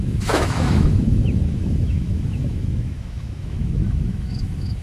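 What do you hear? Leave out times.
Wind buffeting the microphone outdoors, in gusts that rise and fall, with a few faint high bird chirps.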